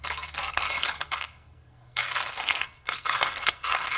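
Stainless-steel hand coffee grinder rattling and scraping in three loud bursts as it is handled just after grinding.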